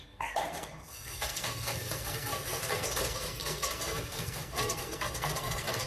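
Wire balloon whisk beating egg yolk, vinegar and Dijon mustard in a stainless steel bowl. It makes a rapid, steady scraping and clinking of metal on metal, starting about one and a half seconds in.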